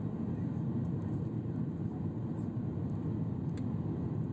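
Steady low rumble of an airliner in flight, heard inside the cabin: engine and airflow noise.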